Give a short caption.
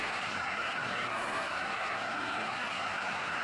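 Steady rush of water from a waterfall, growing gradually louder.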